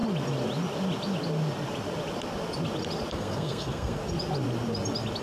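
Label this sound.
bird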